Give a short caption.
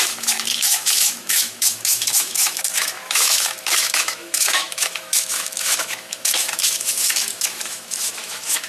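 Knife cracking and scraping away a hard, oven-baked salt crust from a whole tilapia, in many irregular crunches and scrapes.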